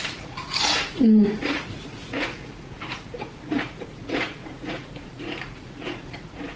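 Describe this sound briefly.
A guacamole-dipped tortilla chip bitten with a loud crisp crunch.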